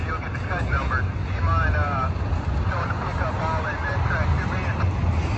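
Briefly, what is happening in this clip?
Double-stack intermodal container train rolling past.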